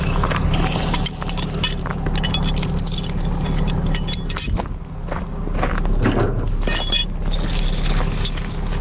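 Tow chain and metal hooks clinking and rattling as they are unhooked from a towed van, over a vehicle engine idling steadily.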